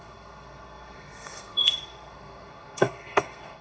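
A ceramic coffee mug handled on a table: one short ringing clink about two seconds in, then two sharp knocks about a third of a second apart as it is set down.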